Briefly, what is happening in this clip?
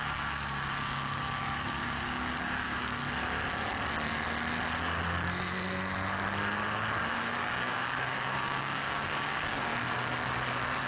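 BMW R1200S's boxer twin engine at full track pace, its note rising as it accelerates through the gears and falling on the overrun, over heavy wind noise on the microphone.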